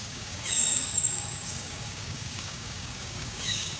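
Steady hiss of rain with a low rumble, with two high-pitched animal calls over it: a loud, rising call about half a second in, and a shorter one near the end.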